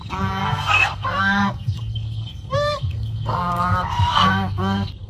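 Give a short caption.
Domestic geese honking again and again in short calls with pauses between.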